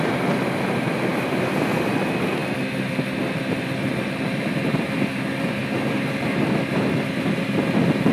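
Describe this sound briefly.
Honda scooter engine pulling away from a standstill.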